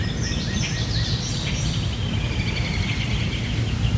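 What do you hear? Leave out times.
Songbirds chirping and trilling in short, varied phrases over a steady low background rumble.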